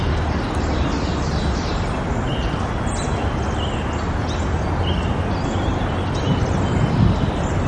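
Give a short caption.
Small songbirds chirping again and again over a steady low background rumble.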